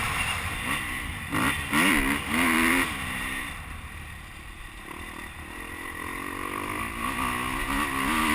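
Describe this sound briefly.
Motocross bike engine revving hard and easing off over and over as it is ridden through the gears, its pitch climbing and dropping.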